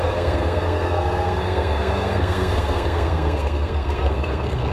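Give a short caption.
A VW Scirocco race car's four-cylinder engine at racing speed, heard loud from inside the cockpit. The revs rise and fall again and again as the car laps the oval, over a heavy low rumble.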